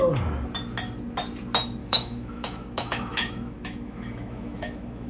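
Metal spoon and chopsticks clinking against ceramic bowls: about ten sharp, ringing clinks in quick succession, then a few fainter clicks.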